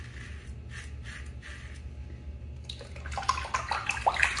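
A few faint scrapes of a double-edge safety razor cutting lathered stubble, then from about three seconds in, water splashing and dripping in the sink as the razor is rinsed.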